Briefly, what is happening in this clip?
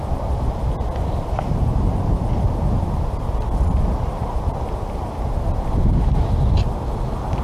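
Wind buffeting the body-mounted camera's microphone.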